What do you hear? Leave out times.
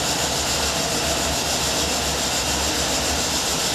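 Triple-expansion steam engines of the steamship SS Shieldhall running, heard inside the engine room as a loud, steady, even mechanical din.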